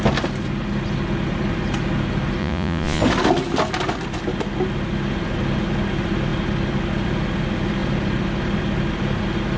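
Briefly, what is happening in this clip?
Tractor engine running steadily while its front loader carries a bundle of split firewood.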